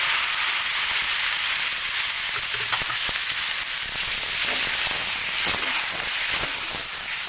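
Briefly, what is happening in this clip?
Spice paste sizzling in hot oil in a wok as it goes in on top of frying pork cubes and is stirred through with a metal spatula.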